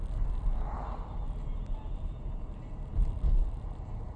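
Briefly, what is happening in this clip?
Steady low rumble of a car's engine and tyres on the road, heard from inside the cabin.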